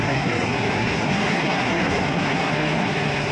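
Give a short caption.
Diesel engine of a coach bus running steadily as the bus moves off close by, over street traffic noise.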